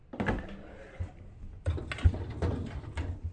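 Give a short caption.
Freezer drawer sliding open and shut amid scraping and knocks of handling.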